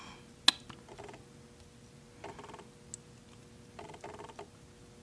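Soldering iron tip working a wire into a solder pad on a drone flight controller: about four short bursts of fast, fine crackling, with one sharp click about half a second in.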